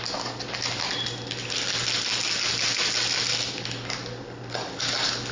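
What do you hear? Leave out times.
Magic: The Gathering booster pack wrapper crinkling and crackling as it is handled and torn open by hand.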